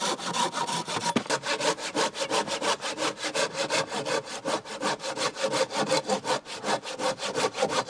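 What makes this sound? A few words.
hand saw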